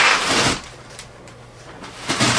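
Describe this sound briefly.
Unpacking noise from a large subwoofer: three bursts of scraping and rustling as the heavy wooden cabinet is turned and its foam packaging is pulled about, the last burst the longest.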